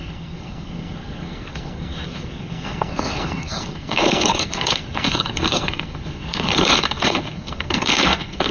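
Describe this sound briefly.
Crinkling and rustling, as of something dry being handled or crumpled.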